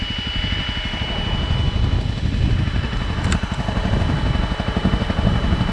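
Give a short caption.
Honda CRF250 Rally's single-cylinder engine running at low road speed, a fast steady pulsing, with wind noise on the microphone.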